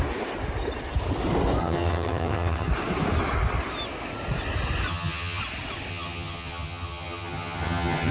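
Small waves breaking and washing up a shingle beach, swelling twice, with wind buffeting the microphone.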